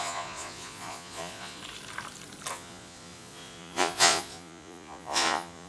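Whisk beating a thin egg-and-milk mixture in a ceramic bowl, its wires clinking and scraping against the bowl, with louder knocks against the bowl about four seconds in and again about five and a half seconds in.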